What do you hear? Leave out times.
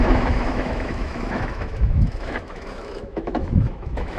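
Wind buffeting the action-camera microphone and tyres rolling over rocky dirt singletrack as a mountain bike rides downhill at speed.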